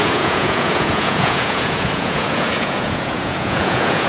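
Steady rush of ocean surf on a rocky shore, with wind on the microphone.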